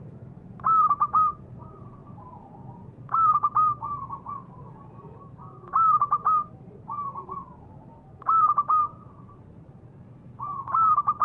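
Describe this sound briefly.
Zebra dove (perkutut) cooing.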